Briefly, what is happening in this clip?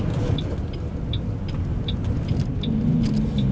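Ford Mustang GT's V8 with its five-speed manual, heard from inside the cabin: it pulls away with the engine pitch rising, settles low while the car sits at a red light.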